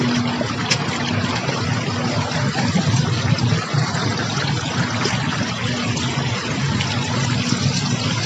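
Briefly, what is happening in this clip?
Water trickling and splashing down a small stepped stone channel of a garden water feature, a steady hiss throughout.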